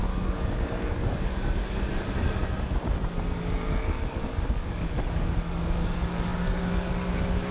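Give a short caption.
Honda CB650R's inline-four engine, restricted to 35 kW for the A2 licence, running under way with heavy wind rush.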